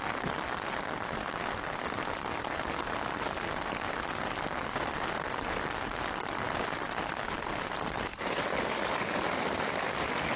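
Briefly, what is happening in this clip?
Steady rain falling on a nylon tent's fabric, a dense patter of many small drop ticks.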